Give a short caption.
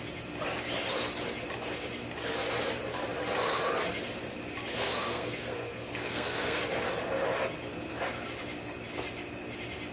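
A Wltoys 124019 RC car makes several passes over dirt.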